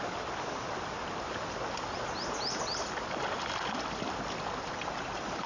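Steady rush of a flowing river, with a small bird giving three quick rising chirps about two seconds in, and a fish splashing at the surface around three and a half seconds in.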